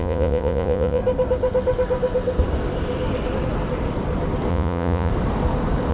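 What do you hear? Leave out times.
Australian pedestrian crossing signal giving its walk cue: a quick falling 'pew' tone.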